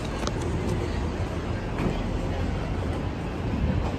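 Outdoor street ambience: a steady low rumble of distant traffic.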